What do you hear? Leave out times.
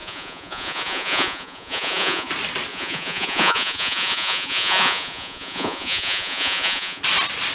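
Aluminium foil crinkling and rustling as it is torn off and folded into a packet by hand, in uneven crackly bursts.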